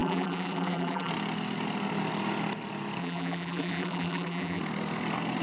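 Several riding lawn mower engines running together in a steady, loud drone, with a brief sharp knock about two and a half seconds in.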